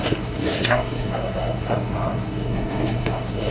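Soft sipping of green tea from a metal spoon, with a few faint clicks of the spoon against a ceramic mug.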